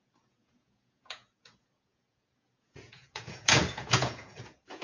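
Two faint clicks, then the bolt of a Thompson/Center Compass bolt-action rifle being worked: a run of clacks and sliding metal sounds about three seconds in as it is opened and closed to re-cock the trigger for the next pull measurement.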